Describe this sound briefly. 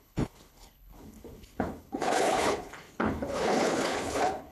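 A hand plastering trowel scraping wet plaster across a wall in about three long sweeping strokes, each a rasping rub with short pauses between.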